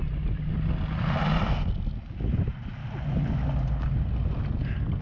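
1969 Ford Mustang engine running as the car drives past on gravel, with a surge of throttle about a second in, then pulling away. There is some wind noise on the microphone.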